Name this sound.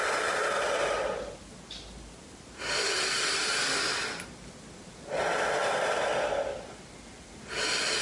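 breathing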